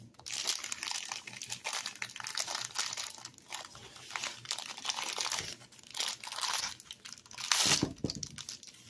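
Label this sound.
snack wrapper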